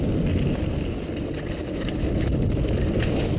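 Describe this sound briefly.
Mountain bike riding fast down a gravel singletrack: tyres rumbling over loose stones with the bike rattling and clicking over the bumps.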